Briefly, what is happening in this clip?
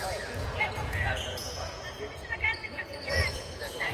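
Pickup basketball game on a hardwood court: the ball bouncing and dribbling, with sneakers squeaking and players calling out.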